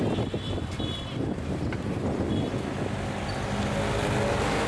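A motor vehicle's engine running close by over general street noise, its steady hum growing clearer in the second half.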